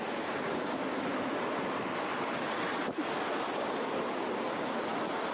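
Steady rushing noise of the flooded Elbe flowing high and fast, mixed with wind on the microphone.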